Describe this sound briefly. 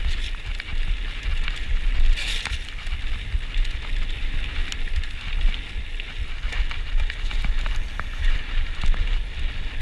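Cube Stereo mountain bike ridden fast down a dirt singletrack: tyre rumble and rattle from the bike, with wind buffeting the microphone and sharp knocks over bumps.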